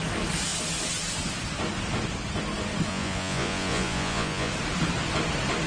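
City buses driving over rain-wet pavement: a steady engine hum under a constant hiss of tyres and spray, which swells briefly about half a second in.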